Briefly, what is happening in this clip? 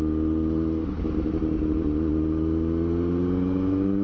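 Kawasaki Z900's inline-four engine under way at road speed.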